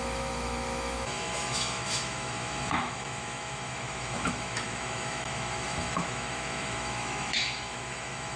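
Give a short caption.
Steady electrical hum with a few faint steady tones in it, broken by scattered light knocks and clinks of kitchen handling: food and utensils moved on a cutting board, plate and aluminium pot.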